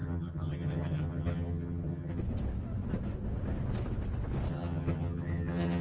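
Steel roller coaster train running along its track, its wheels clattering and rattling over the rails, with wind buffeting the on-ride microphone in a heavy low rumble. A brief rising-then-falling squeal sounds about five and a half seconds in.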